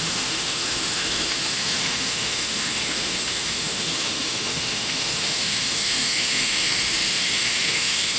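Flour-dredged pork chops frying in hot oil in a cast iron skillet, a steady sizzle, with a few light scrapes and clicks of a metal turner against the pan as the chops are turned.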